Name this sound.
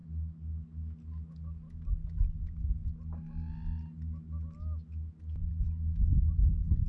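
animal call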